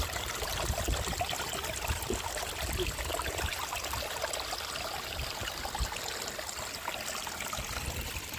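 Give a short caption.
Small mountain stream trickling over stones, a steady rushing hiss, with scattered footsteps crunching on rocky ground.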